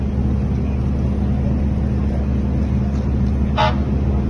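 A motor running with a steady low hum, and one short sharp crack about four seconds in.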